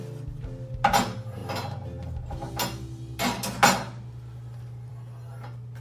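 Metal parts of an Elekin 7-tier plant stand clinking and clanking against each other as they are picked up and sorted, in a handful of separate knocks. The loudest come about a second and about three and a half seconds in.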